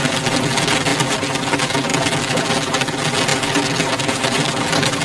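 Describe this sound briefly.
Rain beating on window glass.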